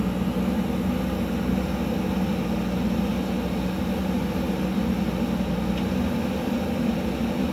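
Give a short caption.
JCB 3DX backhoe loader's diesel engine running steadily while its backhoe arm digs a trench.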